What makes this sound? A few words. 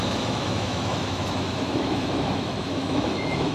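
diesel train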